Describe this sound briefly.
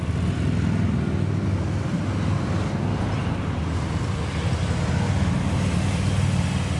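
Motorcycles and other traffic passing along a street, a steady loud engine sound.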